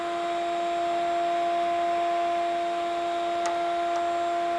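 A steady hum held at one pitch, unchanging throughout, with two faint clicks of wire cutters snipping about three and three and a half seconds in.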